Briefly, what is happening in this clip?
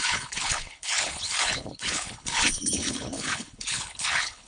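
Cow being milked by hand into a metal pail.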